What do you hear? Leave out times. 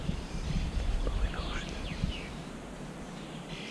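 Several songbirds singing, with many short chirps throughout.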